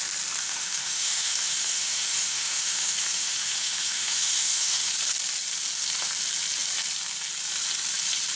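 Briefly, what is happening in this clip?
Thin slices of chicken breast frying in ghee in a stainless steel pan over a low flame: a steady sizzling hiss.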